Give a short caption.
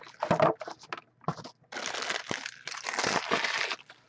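A sealed trading-card box being unwrapped and opened by hand.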